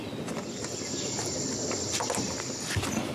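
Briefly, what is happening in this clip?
A few sharp plastic clicks and knocks as ignition-coil parts and their electrical connectors are handled and snapped back into place in the engine bay.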